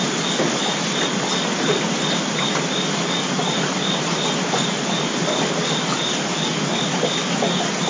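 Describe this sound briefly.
Steady rainfall, with an insect chirping in an even, high-pitched rhythm throughout.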